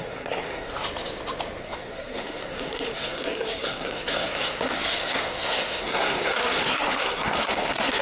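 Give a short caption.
Brown paper bag being handled: crinkling and rustling paper with small crackles.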